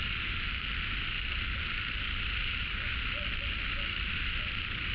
北投區關渡里, Taipei City - Frogs sound
Traffic Sound, Environmental sounds, Birdsong, Frogs, Running sound, Bicycle through
Binaural recordings
Taipei City, Beitou District, 關渡防潮堤, 17 March 2014, 18:47